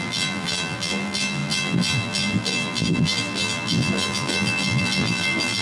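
Railroad grade-crossing warning bell ringing in rapid, evenly spaced strikes while the crossing gates come down; it cuts off at the very end. A few low thumps sound under it about one and a half to three and a half seconds in.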